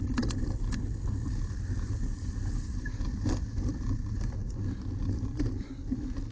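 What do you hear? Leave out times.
Wind buffeting the microphone and tyre rumble while riding a cyclocross bike over bumpy grass and dirt, a steady low rumble with scattered rattles and knocks from the bike over bumps.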